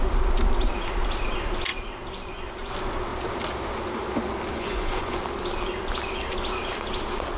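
Honeybees humming steadily in an opened hive as a frame is pried loose with a metal hive tool and lifted out, with one sharp crack about one and a half seconds in as the tool levers the frame free and a few lighter wooden clicks.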